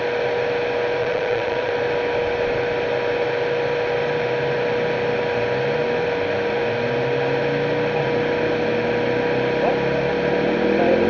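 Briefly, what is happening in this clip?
Steady electrical hum with a constant hiss.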